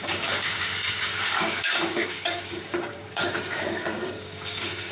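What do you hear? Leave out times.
Chicken frying in oil with onions, turmeric, ginger and garlic, sizzling steadily, while a spoon stirs and scrapes the pan with repeated clinks and knocks.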